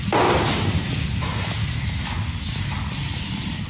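Broom bristles brushing against a ceiling, sweeping off cobwebs: one sharp brush stroke about a third of a second in, then faint scratching.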